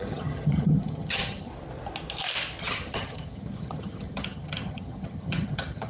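Scattered sharp clicks and light scrapes of a screwdriver working on a steam radiator valve's handle, with a dull knock about a second in.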